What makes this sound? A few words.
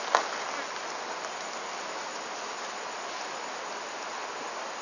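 insects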